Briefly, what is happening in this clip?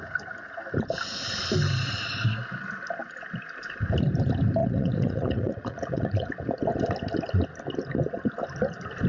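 Underwater sound of a diver breathing: long spells of bubbling and gurgling.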